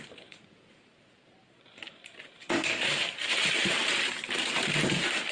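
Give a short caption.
Tissue paper rustling and crinkling as hands handle it and lift it out of a cardboard shoe box.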